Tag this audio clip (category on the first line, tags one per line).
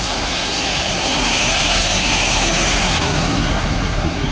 Sound effects > Vehicles
transportation
bus